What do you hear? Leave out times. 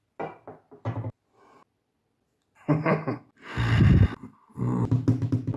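Knocks and thuds of a booster box being handled on a table.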